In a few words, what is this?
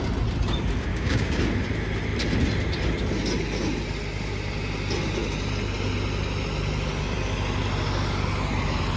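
diesel engine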